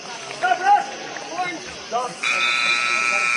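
A buzzer horn sounds one steady blast about a second and a half long, starting a little past halfway through. Shouting voices come before it.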